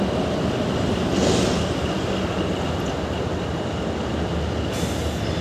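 Motorcycle engine running while riding, under a steady noisy rumble; a brief hiss about a second in.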